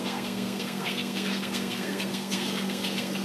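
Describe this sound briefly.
Light, irregular pattering of a dog's paws and a person's footsteps on interlocking foam floor mats, over a steady low hum.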